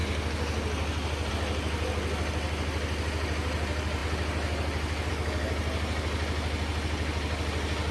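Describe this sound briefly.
An engine running steadily at an even speed, a deep drone with a fast regular beat that does not change.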